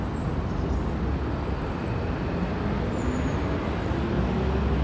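Steady traffic noise, with one vehicle's engine rising in pitch as it speeds up over the second half, and a few faint bird chirps.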